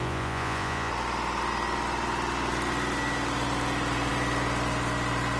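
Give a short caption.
CIFA 306.7 stationary concrete pump's engine running steadily, with a constant high-pitched whine over a low hum.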